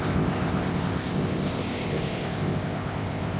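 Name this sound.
train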